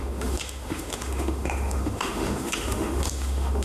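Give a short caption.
A person chewing and biting food into a close lapel microphone: a dense run of sharp, wet mouth clicks and smacks, with a low rumble coming and going beneath.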